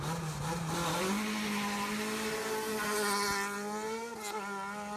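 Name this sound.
rally car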